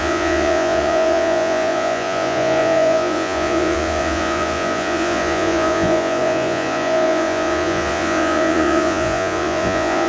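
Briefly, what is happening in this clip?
Electric hard-floor wet cleaner running with a steady motor whine and suction as it is pushed back and forth over a wet hardwood floor.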